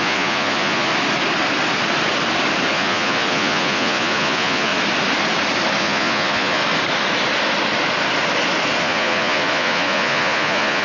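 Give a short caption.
Steady rushing of water, an even hiss without a break.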